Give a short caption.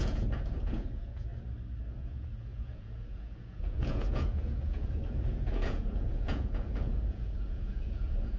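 Gondola cabin of an aerial cable car rumbling as it rolls into the station, with several bursts of rattling and clattering knocks as it runs over the station's wheels and rails.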